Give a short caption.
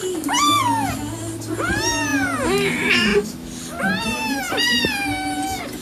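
Siamese kittens meowing over and over: about nine high-pitched cries, each rising and falling.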